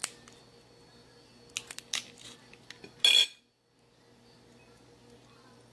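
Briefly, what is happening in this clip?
Cooked Dungeness crab-leg shell being cracked and peeled apart by hand: a dozen or so sharp, separate cracks and clicks at uneven intervals.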